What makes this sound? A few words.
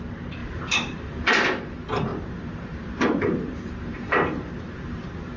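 mooring ropes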